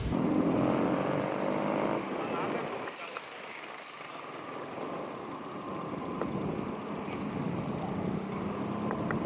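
Street traffic noise from cars and motorbikes, with indistinct voices, growing quieter for a couple of seconds around the middle.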